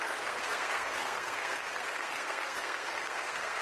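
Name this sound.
audience applause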